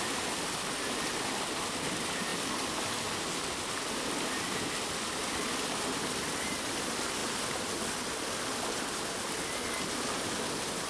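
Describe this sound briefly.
Water rushing and splashing through a turning Archimedes screw hydro turbine and pouring over the concrete weir beside it: a steady, loud rush of water that holds even throughout.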